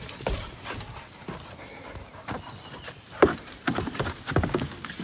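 Dogs' paws striking bare dirt as they run about: irregular, uneven footfalls, with one sharper knock about three and a half seconds in.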